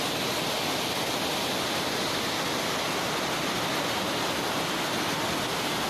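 Steady rushing roar of river water flowing through a barrage's gates, even and unbroken throughout.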